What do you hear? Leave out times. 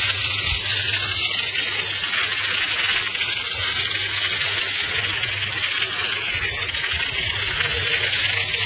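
Steady sizzling and fine crackling of halved shrimp searing on a hot griddle plate.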